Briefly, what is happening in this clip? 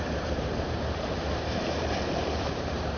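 Steady low drone of a boat engine running, mixed with rushing water and wind noise.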